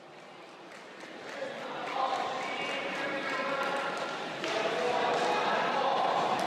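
Voices echoing in a large gymnasium, people talking and calling out, with scattered knocks. The sound comes in just after the start and grows louder, and the voices are loudest near the end.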